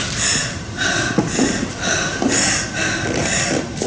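A girl panting in quick, breathy gasps, about two a second, acting out a sudden heart pain.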